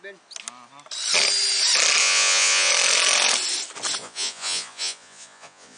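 Cordless drill driving a screw into OSB roof sheeting, one loud continuous run of about two and a half seconds that starts a little after half a second in, followed by a few light knocks and clicks.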